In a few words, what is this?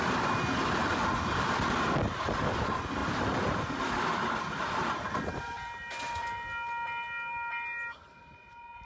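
train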